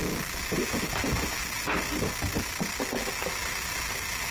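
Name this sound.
water bottle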